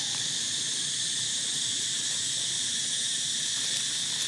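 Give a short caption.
A steady, high-pitched drone of insects with no break, plus a few light crackles of dry leaf litter.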